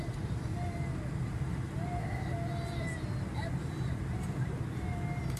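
Steady low rumble of an airliner cabin while the jet taxis on its engines, with faint voices of people talking in the cabin.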